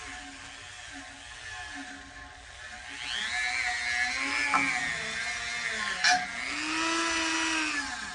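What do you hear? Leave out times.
A Dremel MultiPro rotary tool with a small wire brush whines as it scrubs rust off the steel shaft of a blower motor. Its pitch dips and recovers again and again as the brush is pressed on and eased off.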